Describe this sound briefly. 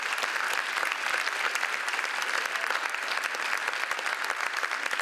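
Theatre audience applauding steadily: many hands clapping in an even, unbroken patter.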